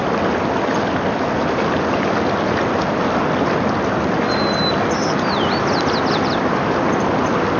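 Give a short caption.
Shallow mountain stream running over rocks, a steady rushing flow.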